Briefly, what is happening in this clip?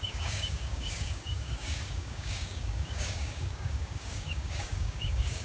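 Wind rumbling on the microphone, with faint birds chirping.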